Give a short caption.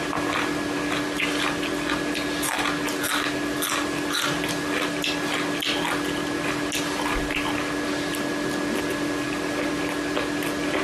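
A person chewing a mouthful of stir-fried chicken, fennel and rice.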